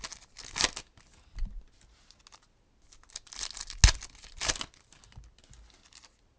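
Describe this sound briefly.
Foil packs of 2016 Panini Contenders football cards being torn open one after another, with the cards handled and set down on the table.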